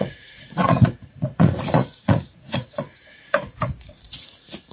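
Wooden parts of a homemade hand hay baler knocking and scraping together as they are pulled out of the baling box and refitted on the other side, in a string of irregular knocks.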